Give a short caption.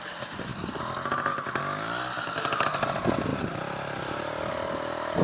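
Trials motorcycle engine running and revving in short, irregular throttle blips.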